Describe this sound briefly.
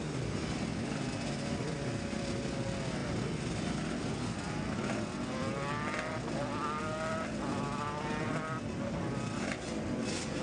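Several classic racing motorcycles running at once, their engines revved up and down over one another.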